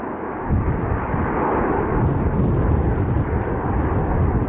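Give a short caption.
Jet noise from a formation of Aermacchi MB-339 jet trainers with Rolls-Royce Viper turbojets passing overhead.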